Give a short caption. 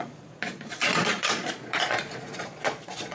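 Sheet-metal cover of a 360 W 12 V switch-mode power supply being cut free at its sticker and lifted open.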